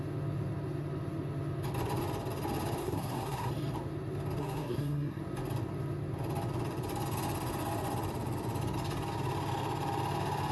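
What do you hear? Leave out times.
Wood lathe motor running with a steady hum while a hand-held turning tool cuts into the spinning wood, giving a rough scraping hiss in long stretches with brief breaks.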